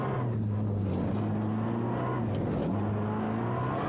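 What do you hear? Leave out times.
Subaru Impreza WRX STi's turbocharged flat-four boxer engine heard from inside the cabin, driven hard at speed on a snowy rally stage.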